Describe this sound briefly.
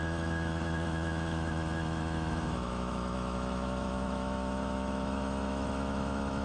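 Two-stroke motorized-bicycle engine running under way with a steady, buzzing note.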